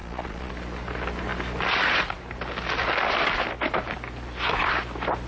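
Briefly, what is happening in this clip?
Sheets of paper rustling and crackling as a document is pulled out and unfolded.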